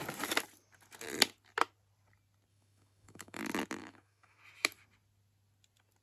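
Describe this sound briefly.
Plastic stand-up pouch of dog biscuits crinkling and rustling in short bursts as it is handled and turned over in the hands, with a few sharp crackles.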